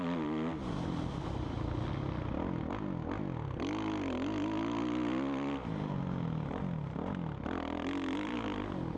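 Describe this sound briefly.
Motocross dirt bike engine revving up and dropping back again and again as the rider accelerates, shifts and rolls off around the track, heard from the rider's helmet.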